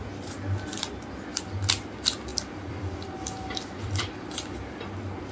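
Plastic 3x3 Rubik's cube being turned by hand: faint, quick clicks of the layers rotating, at an uneven pace of about two a second.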